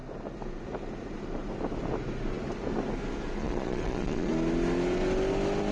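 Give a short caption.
A motor vehicle's engine accelerating and growing louder.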